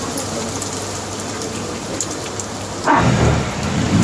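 Hot oil sizzling and crackling steadily as breaded chicken deep-fries in a steel kadhai, with one loud knock about three seconds in.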